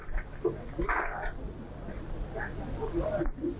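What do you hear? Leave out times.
Low, indistinct voices murmuring over a steady low hum in the soundtrack. The sound drops out briefly a few times.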